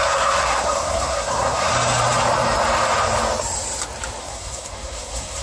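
A faint, steady hiss that stops about three and a half seconds in, leaving near silence.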